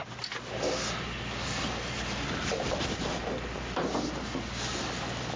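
Compressed air hissing steadily from an air hose, starting about half a second in, over a steady low mechanical hum.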